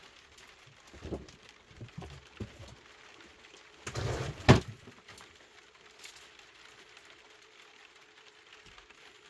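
Rain falling steadily, with scattered light knocks and a louder clatter about four seconds in that ends in a sharp crack.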